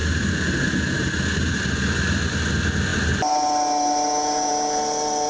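Jigsaw cutting thin 304 stainless steel sheet: a steady, loud buzz of the blade chattering through the metal. A little over three seconds in, the sound jumps abruptly to a higher, steady whine with several squealing tones as the cut is played at 3.5 times speed.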